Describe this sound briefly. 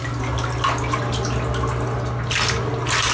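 Shallow bathwater in a bathtub lapping and splashing as two guinea pigs paddle through it.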